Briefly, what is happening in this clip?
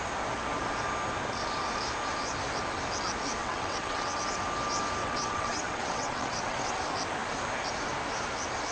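Insects chirping in quick, repeated high-pitched pulses over a steady background hiss.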